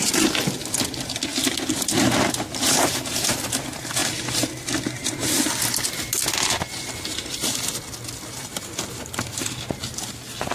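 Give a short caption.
Intermittent rustling and scraping with scattered clicks from hands working a new chrome wall tap as it is screwed into its fitting.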